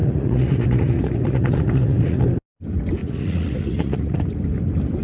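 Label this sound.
wind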